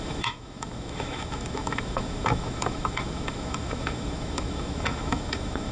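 One sharp click about half a second in, then scattered faint ticks and taps: fingers and a meter probe handling the AAA batteries and the plastic battery compartment of a small LED light.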